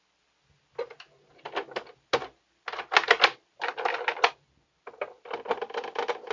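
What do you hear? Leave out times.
Hard plastic parts of a toy pinball game clicking and rattling as they are pressed into place and handled: a few short bursts of clicks.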